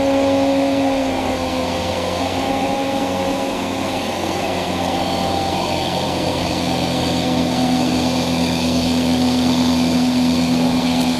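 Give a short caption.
Fendt 615 LSA tractor's diesel engine running steadily while it works a front blade on a maize silage heap.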